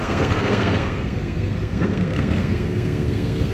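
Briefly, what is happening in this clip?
Motorcycle engines running at low revs as a procession of motorcycles and scooters rides slowly past, making a steady low engine sound.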